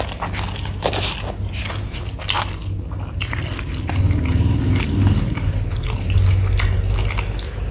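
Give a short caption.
Close-miked eating.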